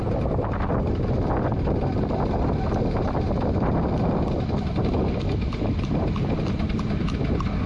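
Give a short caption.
Classic Bajaj Chetak scooter's two-stroke engine running while riding, with wind on the microphone and horse hooves clip-clopping on the tarmac.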